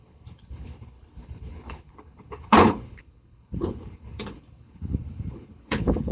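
Setting a rivet through a sheet-metal patch on a door: metal and tool clicks and knocks, with one sharp, loud metallic snap almost three seconds in and more knocking near the end.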